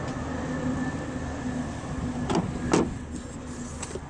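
Rear swing-out tailgate of a 2004 Honda CR-V being unlatched and opened: two sharp clicks about half a second apart, the second the louder, over a steady low hum.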